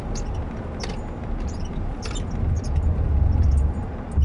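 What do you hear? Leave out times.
Car driving on a road, heard inside the cabin: a steady low rumble of road and engine noise.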